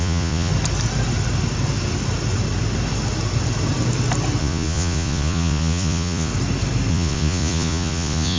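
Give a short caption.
Steady low hum of motor traffic or an engine running.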